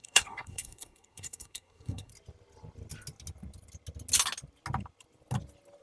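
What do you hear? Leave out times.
Metal tools and hardware clinking and knocking as a bolt by the alternator is tightened in a V8 engine bay.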